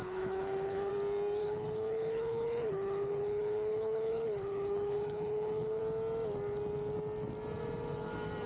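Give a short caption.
Suzuki GSX-R600 inline-four sportbike engine at racing speed on track, its pitch rising and falling through the corners.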